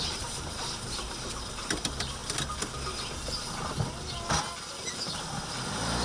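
Inside a stopped car: a low rumble with a few sharp clicks, then a low mechanical hum rising and bending in pitch near the end as the car starts to pull away.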